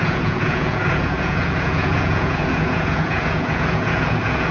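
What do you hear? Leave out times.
Turbocharged tractor diesel engine running steadily.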